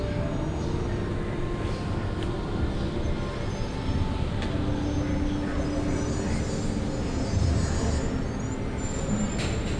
karlsruhe, zkm, inside the media museum
inside the media exhibition imagining media @ zkm of the center for art and media technology in karlsruhe - sounds of different mostly interactive media installations
soundmap d - topographic field recordings and social ambiences